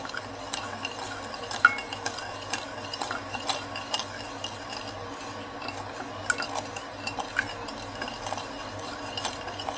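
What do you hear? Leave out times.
Wooden spatula stirring sugar and water in a glass saucepan to make caramel syrup, with frequent light taps and scrapes against the glass over a steady background hiss.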